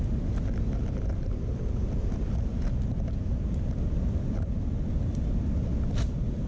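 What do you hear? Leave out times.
Wind buffeting the microphone: a loud, steady low rumble, with a few scattered sharp clicks.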